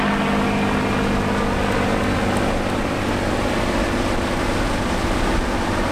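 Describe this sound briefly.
Military aircraft passing overhead.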